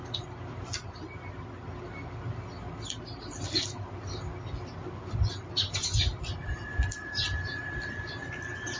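Close-miked eating by hand: wet lip smacks and chewing clicks on a fried spring roll and rice, with a few low thumps about five and a half seconds in. A faint steady high tone joins about six and a half seconds in.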